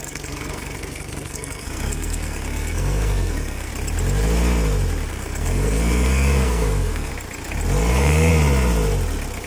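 Toyota Hilux 3.0-litre diesel engine running in its bay, revved up and let fall back four times in a row, then settling to a steady idle near the end.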